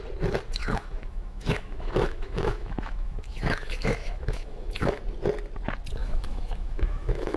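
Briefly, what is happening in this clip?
Close-up crunching and chewing of a powder-coated sweet ice block.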